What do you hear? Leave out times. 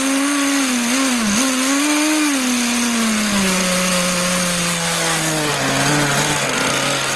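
OS 40 VRM 6.5cc two-stroke glow engine with a tuned pipe in an RC hydroplane, running with its pitch rising and falling several times as the throttle is opened and closed.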